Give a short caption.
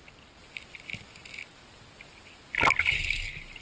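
Handfuls of corn kernels and cat kibble splashing into the water, heard through an underwater camera.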